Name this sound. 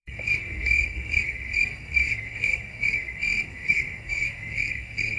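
chirping chorus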